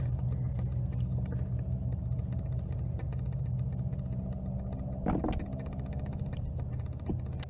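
A steady low hum runs throughout, under the faint crackle and rustle of a hand sifting through dry potato roots and loose potting soil. There is a brief louder rustling clatter about five seconds in, and a few sharp clicks near the end.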